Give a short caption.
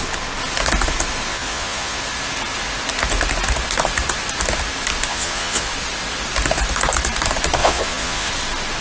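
Typing on a computer keyboard in bursts of quick keystrokes with pauses between them.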